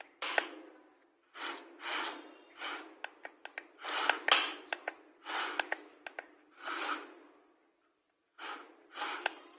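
Toy excavator's plastic bucket scraping and scooping sand, heard as faint, short gritty bursts with small clicks, about a dozen of them separated by brief pauses.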